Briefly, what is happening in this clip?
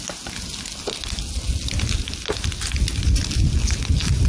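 Bacon and eggs frying in a pan over a small wood campfire, with scattered sharp crackles and pops over a faint sizzle.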